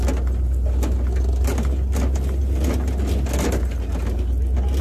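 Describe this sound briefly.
Towing vehicle's engine pulling under load.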